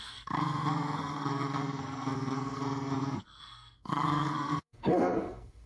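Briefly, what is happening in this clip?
Small white Chihuahua growling with teeth bared after being barked at.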